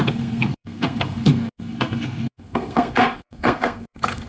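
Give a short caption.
Snack pouches, drink cans and yogurt cups being set into clear plastic organizer bins and onto a fridge shelf: a fast, uneven run of plastic clicks, taps and packaging crinkles, broken into short snippets.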